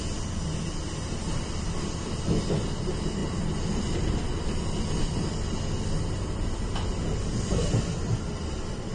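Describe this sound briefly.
Inside a KiHa E120 diesel railcar under way: a steady rumble of wheels on rail with a few sharp clicks.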